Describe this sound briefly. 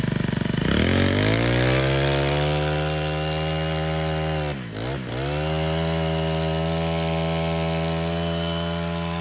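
Honda GX25 brush cutter's small four-stroke engine running at a steady speed, very smooth and quiet.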